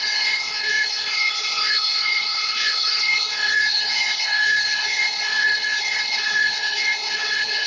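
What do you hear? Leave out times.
Die grinder fitted with a V-groove router bit running with a steady high whine as it routes rings into a spinning wooden rosette blank on a metal lathe.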